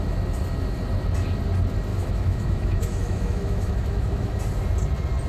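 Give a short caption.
Steady low rumble of a Scania K360 IB coach on the move: engine and road noise, with a few light clicks.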